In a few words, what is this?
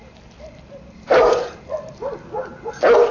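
dog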